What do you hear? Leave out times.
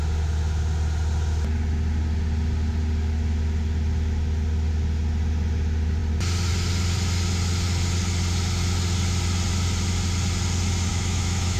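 Cessna 172S single-engine plane in cruise flight: the steady, loud drone of its four-cylinder Lycoming engine and propeller.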